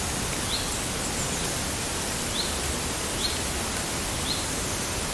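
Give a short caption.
Outdoor nature ambience.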